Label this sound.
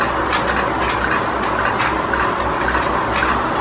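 ticking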